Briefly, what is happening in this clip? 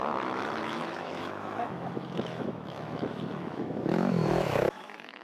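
Motocross dirt bike engine revving up and down as the rider accelerates and backs off, its pitch rising and falling with each throttle change.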